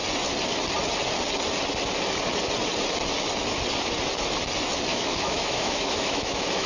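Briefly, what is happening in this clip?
Steady rain falling, an even, dense wash of noise.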